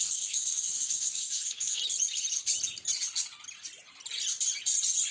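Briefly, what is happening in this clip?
A flock of budgerigars chattering and warbling.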